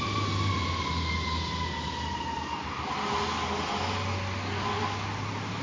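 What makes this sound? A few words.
fire truck siren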